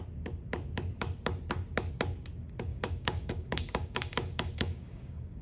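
Small hammer tapping rapidly on a stuck block of a Kent milling machine's quill power-feed mechanism to knock it loose: about twenty light, sharp taps at roughly four a second, stopping near five seconds in.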